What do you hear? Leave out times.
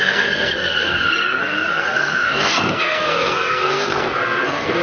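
Cars doing donuts: tyres squealing continuously against the pavement while the engines rev up and down.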